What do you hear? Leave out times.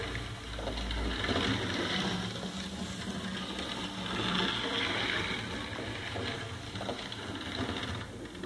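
Fleischmann N-scale DB class 023 model steam locomotive running round the track.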